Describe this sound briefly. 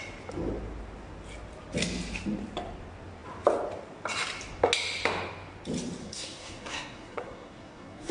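Kitchen knife cutting a tuna loin into chunks on a wooden cutting board: irregular sharp clicks and knocks as the blade strikes the board, mixed with some duller thuds.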